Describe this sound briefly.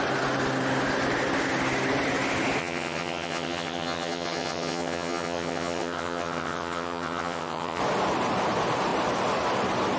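Steady rush of airflow over a camera mounted on a 1/5 scale P-38 Lightning model in flight, over the drone of its twin DLE-55 single-cylinder two-stroke petrol engines.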